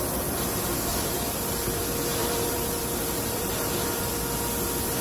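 Steady machinery noise in a cheese-processing room: an even hiss with a low steady hum, without distinct knocks or clatter.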